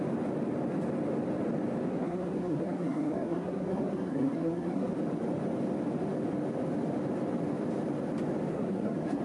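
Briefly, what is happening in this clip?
Steady cabin noise of a Boeing 737-300 in flight, heard from a window seat over the wing: the even drone of its CFM56 jet engines mixed with the rush of airflow past the fuselage.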